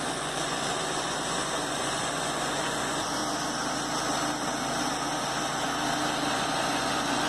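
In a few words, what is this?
sawmill engine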